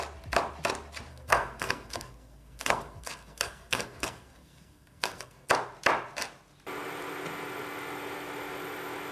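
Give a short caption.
Knife chopping garlic on a wooden cutting board.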